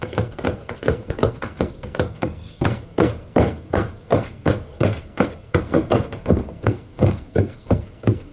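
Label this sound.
high heels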